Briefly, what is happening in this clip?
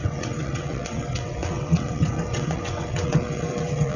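A spatula stirring melted soap in a metal bowl.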